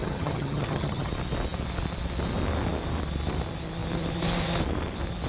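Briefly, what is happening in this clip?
Quadcopter drone's motors and propellers humming steadily, with the pitch stepping up and down as it flies, heard through its onboard camera with wind rushing over the microphone and a few brief gusts.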